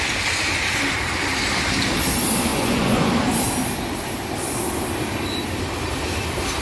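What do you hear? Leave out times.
An express train of LHB coaches, hauled by a WAP7 electric locomotive, passes close by on the track: a steady rumble and clatter of wheels on rail with some wheel squeal.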